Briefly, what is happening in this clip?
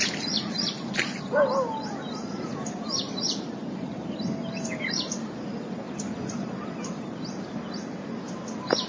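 Several birds chirping and calling, with short high chirps and a few lower curved calls scattered over a steady background hiss.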